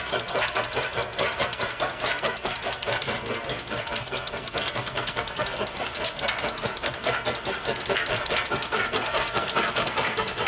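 Locomotive running with a rapid, even pulsing beat at a steady level.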